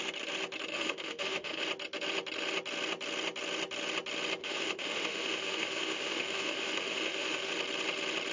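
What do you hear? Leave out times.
LDG AT-1000Pro automatic antenna tuner's relays chattering in a rapid, irregular run of clicks over a steady hiss as it searches for a match on 160 metres.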